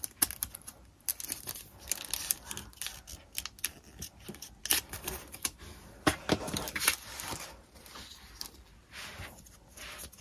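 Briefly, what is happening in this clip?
Paper and plastic being cut, torn and handled close up while preparing stickers for the shop: a run of sharp snips, tears and crinkles.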